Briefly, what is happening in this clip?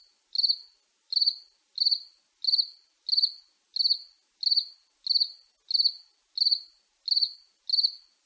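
Night insects.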